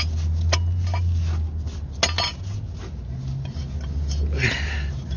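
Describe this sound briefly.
Clutch release fork and guide tube in a 2006 BMW 120i gearbox bell housing being wiped down with a rag.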